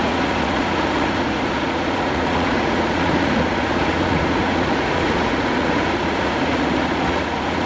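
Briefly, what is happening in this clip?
Hürlimann D70 tractor's diesel engine running while driving, heard from the driver's seat.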